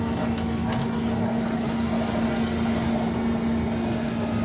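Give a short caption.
A steady motor hum holding one constant pitch, over a background of noise.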